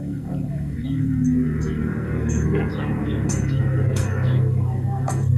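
Small birds chirping faintly, with a few sharp clicks, over a low steady hum; a kitten's mew trails off right at the start.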